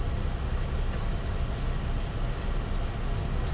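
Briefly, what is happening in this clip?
A bus engine running steadily, heard from inside the bus cabin as a constant low rumble.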